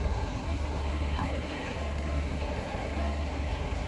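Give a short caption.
Class 156 diesel multiple unit's Cummins underfloor diesel engines idling at the platform.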